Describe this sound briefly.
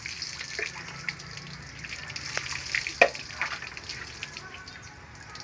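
Water poured from a plastic dipper over a wet dog's coat during a bath, spattering and dripping onto the floor as a steady crackling hiss, with a few sharper splashes.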